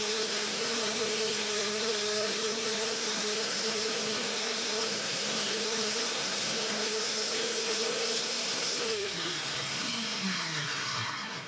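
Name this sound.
belt sander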